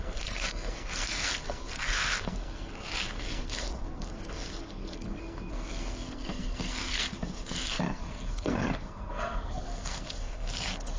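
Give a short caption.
Large kitchen knife slicing and scraping through a raw wild boar leg, cutting meat off the bone in short repeated strokes.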